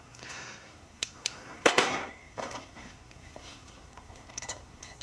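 Handling noise: a short rustle about half a second in, then several light clicks and knocks, the sharpest about one and a half and two seconds in, and a few fainter ticks after.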